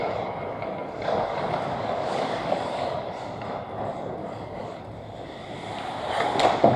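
Ice hockey skates scraping and carving on the rink ice, a steady hiss. A few sharp stick-and-puck clacks near the end as players come in on the net.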